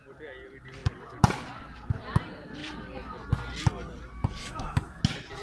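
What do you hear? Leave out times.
Volleyball being struck during a rally: a dozen or so sharp slaps and knocks at irregular intervals.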